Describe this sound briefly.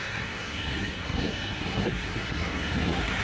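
Airbus A330 turbofan engines at taxi power.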